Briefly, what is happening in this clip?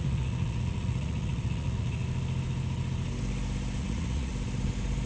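Mini crawler crane's engine running steadily, its pitch stepping up and down several times as the boom's hydraulics are worked.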